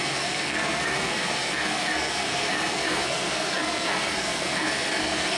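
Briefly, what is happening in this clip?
Steam locomotives standing at a halt, steam hissing steadily from them, mixed with the noise of heavy rain.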